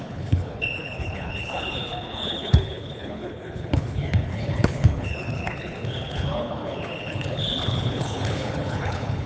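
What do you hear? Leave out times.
Indoor volleyball rally on a wooden court.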